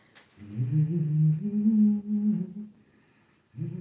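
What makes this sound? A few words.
humming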